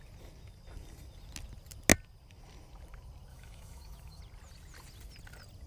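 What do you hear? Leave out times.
Low, steady rumble of wind buffeting the microphone.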